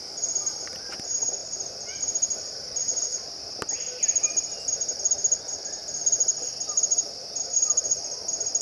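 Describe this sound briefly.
A steady, high insect chorus with a fast run of chirps above it, and short scattered calls from red birds of paradise beneath it.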